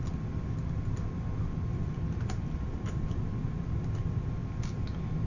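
Light, irregular clicks and ticks of picture-hanging wire being folded over and handled against a metal hanger on the back of a wooden frame, about half a dozen, one sharper click about halfway through, over a steady low hum.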